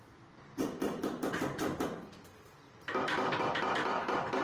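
Rubber mallet tapping a marble countertop slab to bed it in place: two runs of quick, sharp taps, about six a second, each run lasting over a second.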